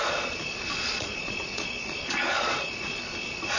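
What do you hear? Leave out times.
A woman breathing hard during an ab exercise.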